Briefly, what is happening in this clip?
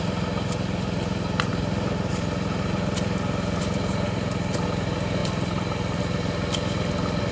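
A small boat's engine running steadily at an even speed.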